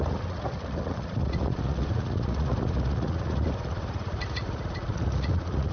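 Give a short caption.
Low, uneven rumble of a vehicle engine with wind buffeting the microphone, and a few scattered knocks.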